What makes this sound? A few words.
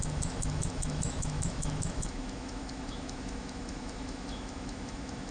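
watch movement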